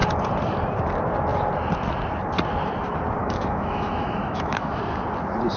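Boots crunching on snow-covered ice, a few sharp crunches at irregular spacing over a steady outdoor noise.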